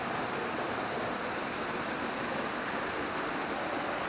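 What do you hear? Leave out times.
Waterfall pouring down, a steady rush of falling water that keeps the same level throughout.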